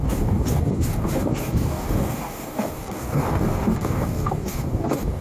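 Wind buffeting the microphone and water slapping against a small boat's hull, with scattered light clicks from a spinning reel and rod being worked against a snagged fish.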